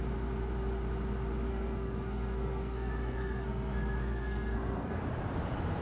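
City street traffic: a steady low engine rumble with a held hum, which stops about five seconds in and leaves a wider wash of traffic noise.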